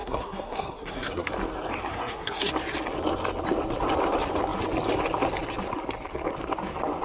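Bicycle tyres rolling over a gravel trail: a steady crunching hiss with many small clicks and rattles.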